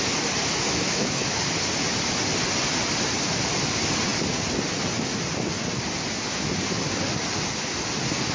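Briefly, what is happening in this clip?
Iguazu Falls roaring: a steady rush of falling water with no rhythm.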